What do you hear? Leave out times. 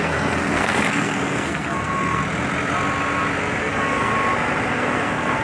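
New Holland backhoe loader's diesel engine running steadily as the machine works.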